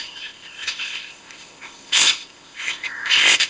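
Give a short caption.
A hand tool working soil around a freshly planted banana sucker.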